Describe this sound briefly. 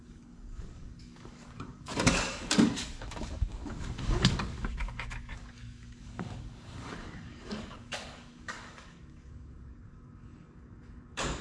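A pickup truck door and things inside it being handled: a run of clunks and knocks.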